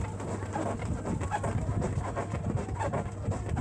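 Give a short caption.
Rhythmic, effortful breathing and feet striking an exercise mat from a person doing fast mountain climbers, a steady run of short strokes.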